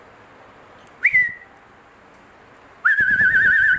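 A person whistling close to the microphone: a short whistle that jumps up and settles on a steady note about a second in, then a longer warbling whistle with a fast, even wobble in pitch near the end.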